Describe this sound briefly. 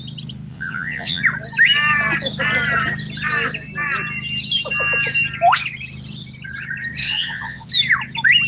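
Noisy miners calling: a busy run of short chirps and harsh squawks.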